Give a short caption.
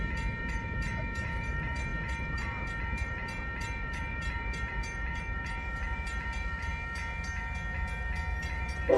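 Railroad grade-crossing bell ringing steadily.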